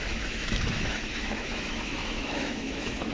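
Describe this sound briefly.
Mountain bike descending a dirt-and-rock singletrack: tyres rolling and crunching over the trail, with frequent quick rattles and knocks from the bike over rocks and roots, under a constant rumble of wind on the microphone.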